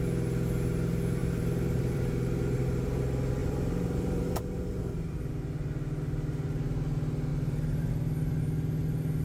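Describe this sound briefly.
Torqstorm-supercharged 5.7 Hemi V8 of a RAM 1500 R/T heard from inside the cab, running steadily while driving at light throttle.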